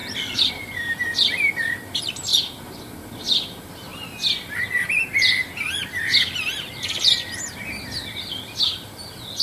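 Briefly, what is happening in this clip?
Small garden songbirds chirping and twittering in a quiet, busy stream of short high calls and brief trills.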